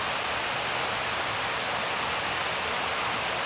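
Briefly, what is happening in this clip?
Steady, unchanging hiss like rushing water or background noise.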